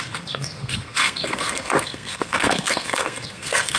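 Dry coconut husk fibres being pulled and torn apart by hand: a run of short, irregular scratchy rips and rustles.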